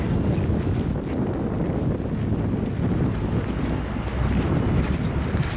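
Wind buffeting the camera microphone: a loud, uneven low rumble that flutters throughout.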